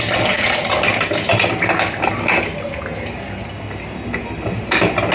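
Manual lever-arm citrus press being worked to squeeze oranges: irregular clicks and knocks of the metal lever and press cone, loudest as a couple of sharp knocks near the end.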